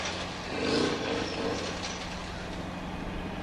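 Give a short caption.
Formula Offroad buggy's engine revving hard in repeated bursts, rising and falling in pitch, while the car hangs on a steep gravel slope with its wheels spinning.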